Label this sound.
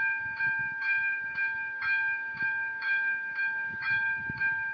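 crossing bell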